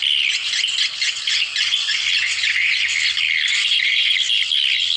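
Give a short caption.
Swiftlet calls: a dense, continuous high-pitched twittering chatter, the lure sound used to call swiftlets to a nesting house.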